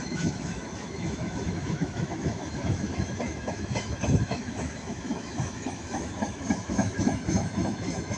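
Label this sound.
freight train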